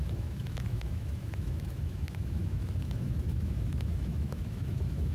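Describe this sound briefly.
Thunder rumbling almost without a break over steady rain.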